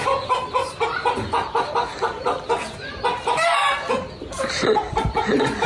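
Chicken clucking in a steady run of short calls, about three or four a second, then a louder, rougher burst about three and a half seconds in.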